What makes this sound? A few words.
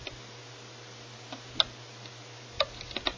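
loom hook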